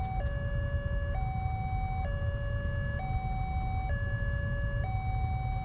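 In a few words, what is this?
crossing alarm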